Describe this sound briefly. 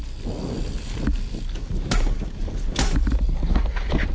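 Mountain bike ridden fast down a rocky dirt trail, heard from a camera on the bike or rider: tyres rumbling over dirt and rock, the bike rattling with a few sharp knocks, and wind buffeting the microphone.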